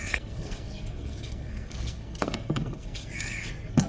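A crow cawing twice, a few seconds apart, with light knocks and then a sharper knock near the end as a basket of bread is set down on a plastic table.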